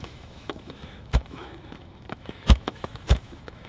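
Four sharp wooden knocks of a baton striking the spine of a survival knife, driving the blade down through a log of dense pine: one about one and a half seconds in, then three more close together over the last second and a half.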